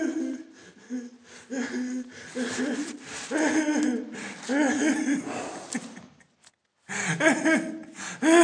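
A person laughing hard in breathless, wheezy bursts, with a short break about two-thirds of the way through before the laughter starts again.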